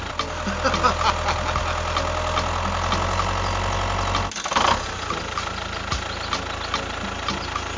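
Tractor engine running steadily. It cuts off abruptly about four and a half seconds in, with a short clatter, and then runs on more quietly.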